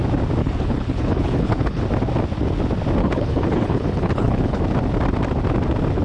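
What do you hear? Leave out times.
Heavy wind buffeting on the microphone of a bass boat running at speed, over the steady drone of its Evinrude E-TEC 250 two-stroke V6 outboard as the boat speeds up to about 60 mph.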